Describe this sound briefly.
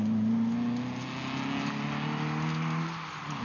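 Volkswagen Golf Mk1 rally car at speed: a close pass with a rush of tyre noise.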